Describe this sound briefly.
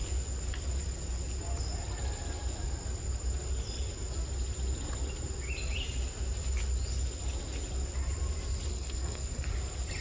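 Forest ambience: insects keep up a steady, high-pitched drone, with scattered short bird chirps and a constant low rumble underneath.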